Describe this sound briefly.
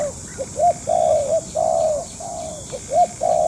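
Spotted doves cooing over and over, in quick runs of short, low coos.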